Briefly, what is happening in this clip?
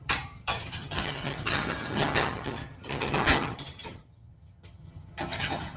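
Scrap steel cans clattering and knocking against one another and on metal as they are handled and loaded for weighing.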